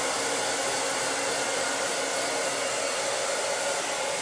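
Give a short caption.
Handheld hair dryer blowing steadily as it dries a wet dog's coat.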